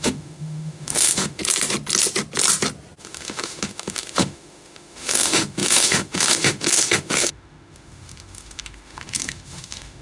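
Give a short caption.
Slime being torn, squeezed and crushed by hand.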